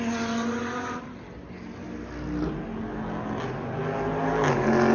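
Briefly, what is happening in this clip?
Super GT racing cars passing one after another along the main straight. Each engine note swells and falls away as the car goes by.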